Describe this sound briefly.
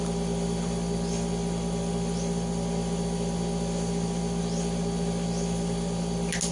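Steady low electrical hum.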